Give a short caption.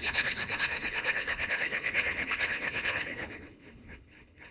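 A 00 gauge model armoured train running along the track, its electric motor and wheels on the rails making a dense rapid rubbing and clicking.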